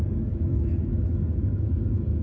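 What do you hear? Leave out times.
Boeing 737-800's CFM56-7B turbofan engines at takeoff thrust, heard from inside the cabin during the takeoff roll.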